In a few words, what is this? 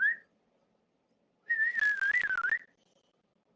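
whistle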